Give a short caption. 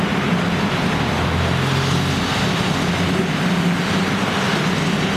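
Electric tram of two coupled cars rolling up a slight incline and passing at close range: a steady low drone with an even running rumble.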